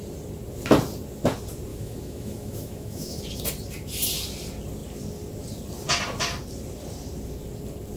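Metal rolling pin knocking and clunking against a work table while fondant is rolled out: two sharp knocks about half a second in, a few lighter ones in the middle, and another pair near the end.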